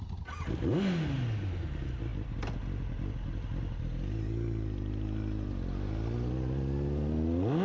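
Kawasaki Ninja sport motorcycle engine revved sharply about half a second in, then pulling away in a low gear, its pitch climbing gradually and rising sharply again near the end.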